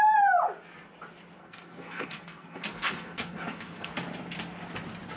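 A drawn-out howl wavering in pitch that trails off with a falling glide in the first second, followed by soft irregular clicks and taps.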